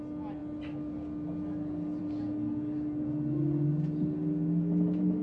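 Cabin sound of an MI84 electric train on RER A pulling into a station: a steady electrical hum with whining tones from the traction equipment that climb in pitch in the second half, getting louder, with a couple of short clicks near the start.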